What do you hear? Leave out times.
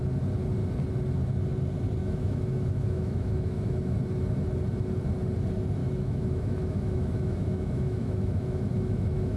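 A Boeing 757-200's Pratt & Whitney PW2000 turbofan engines running steadily at low power as the plane taxis, heard from inside the cabin. There is a deep rumble under a steady whine.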